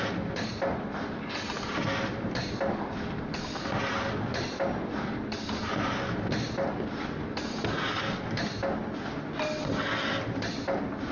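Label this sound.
tube cutter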